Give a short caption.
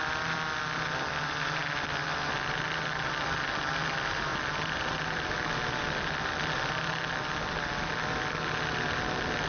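Electric motors and propellers of an S650APM hexcopter, heard close from the camera mounted on it, taking off and flying.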